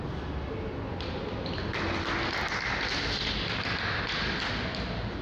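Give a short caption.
Spectators clapping in a sports hall.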